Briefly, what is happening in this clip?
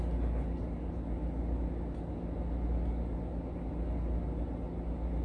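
Steady low rumble and hum of background noise, with a few faint, short ticks from tiny brass lock sliders being handled and fitted into a lock cylinder core.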